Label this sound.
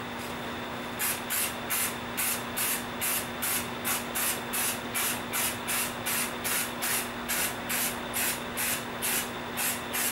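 spray can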